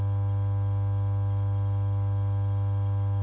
Varžupio g., Akademija, Lithuania - Electrical substation hum
Dual contact microphone recording of electrical substation hum, captured through metal beams.